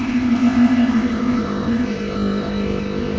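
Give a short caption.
Wheat bran grinder machine running and grinding bran, a steady hum over a noisy hiss.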